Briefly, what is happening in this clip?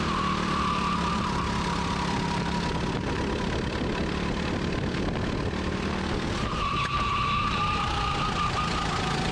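Kart engine running hard at racing speed, its note rising and falling as the kart brakes and accelerates through the corners, heard from the onboard camera with steady wind and road noise.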